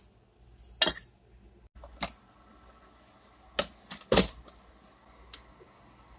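A run of sharp clinks and clacks from making a cup in a Keurig single-serve coffee brewer: a spoon working in a glass sugar jar, the loudest clack about half a second in, then a cluster about four seconds in as the handle is closed over the pod, and a light button click after it, over a faint steady hum from the machine.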